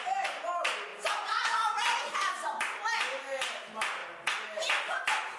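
Steady rhythmic hand clapping, about two and a half claps a second, with a voice over it.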